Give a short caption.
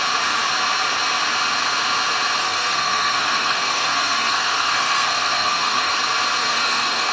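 Genesis electric heat gun running steadily on a heat-shrink crimp connector: a steady rushing hiss from its fan with a faint whine.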